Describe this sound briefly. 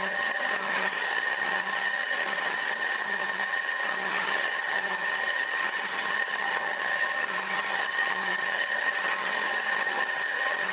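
A 24-inch Värnamo metal shaper running as it planes a surface, giving a steady mechanical whine with a regular low pulse from the ram's strokes.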